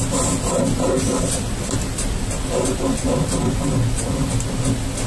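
Pen scratching on paper in short, curling strokes, with one sharper click about one and a half seconds in.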